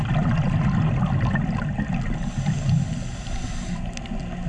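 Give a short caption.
Underwater sound from a scuba diver's breathing.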